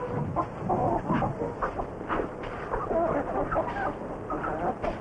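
A flock of domestic hens clucking, many short calls overlapping one another, as grain is scattered for them.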